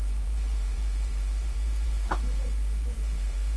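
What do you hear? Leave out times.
Steady low mains hum on the recording.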